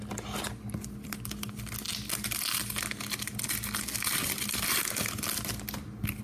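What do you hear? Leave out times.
Upper Deck hockey card pack wrapper being torn open and crinkled by hand: a few light clicks.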